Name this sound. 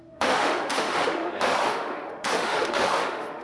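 handgun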